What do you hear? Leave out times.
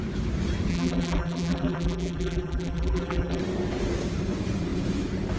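Freight cars rolling past at close range: a steady low rumble with the wheels clacking over rail joints.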